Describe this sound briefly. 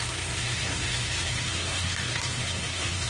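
Boneless, skinless chicken thighs sizzling steadily in a nonstick frying pan in their own rendered fat, with no oil. Sliced onion rings go into the pan on top of them.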